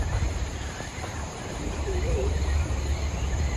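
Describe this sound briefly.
Steady chirring of insects in the riverside vegetation, over a low, even rumble.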